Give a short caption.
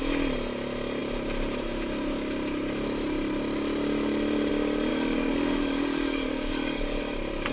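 Dirt bike engine running steadily under load while climbing a rough gravel trail, its pitch shifting a little with the throttle a few times.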